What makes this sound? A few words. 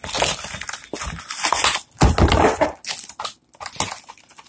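plastic packaging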